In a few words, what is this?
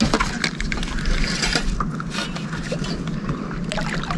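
fish splashing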